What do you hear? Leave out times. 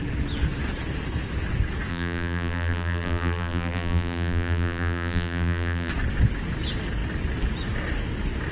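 Wind rumbling on the microphone of a camera carried on a moving bicycle, over a steady road and tyre noise.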